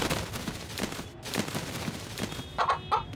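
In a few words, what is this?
rooster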